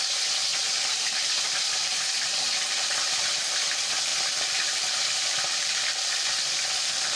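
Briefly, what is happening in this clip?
Pieces of galangal-spiced chicken, boiled and drained, deep-frying in hot oil in a wok.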